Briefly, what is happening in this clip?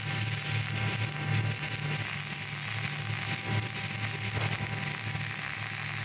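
MIG welding arc on stainless steel, running steadily: a continuous hiss with a fluttering low buzz underneath.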